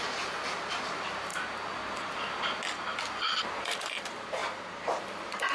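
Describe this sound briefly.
Hands peeling cooked mantis shrimp: the thin shell cracks and snaps in many small irregular clicks, with soft rustling, over a faint steady hiss.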